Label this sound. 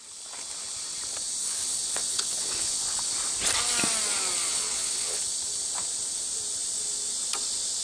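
insects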